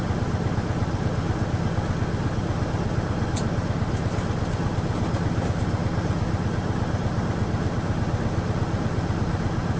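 Parked truck's diesel engine idling steadily, heard from inside the cab, with a faint click about three seconds in.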